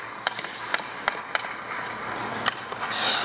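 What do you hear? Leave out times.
Hockey skates scraping and carving on rink ice as players move around the net.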